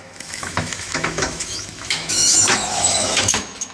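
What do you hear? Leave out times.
Metal rattling and scraping in two stretches, as of an old lift's folding lattice gate being slid, with scattered clicks over a low steady hum.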